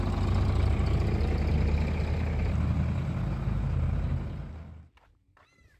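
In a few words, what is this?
tractor engine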